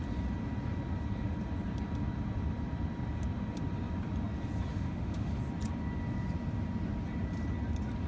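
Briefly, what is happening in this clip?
Steady low roar of an airliner cabin in flight.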